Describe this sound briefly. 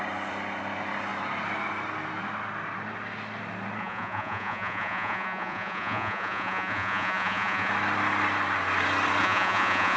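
Scania 124L 420 truck's 12-litre inline-six diesel held at high revs in a burnout, with the rear drive tyres spinning on the asphalt.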